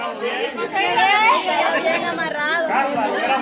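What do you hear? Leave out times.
Several people talking over one another at once: a small group's chatter.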